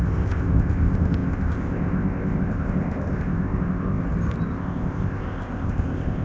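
Steady low wind rumble buffeting the microphone outdoors, with a faint steady hum underneath.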